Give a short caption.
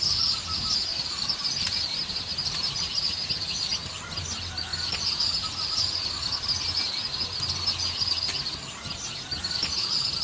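Rural outdoor ambience.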